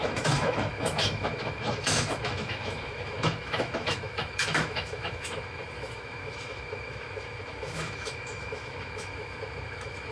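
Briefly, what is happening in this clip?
Scattered clicks and a few sharp knocks of crafting tools and materials being handled away from the microphone, over a faint steady hum.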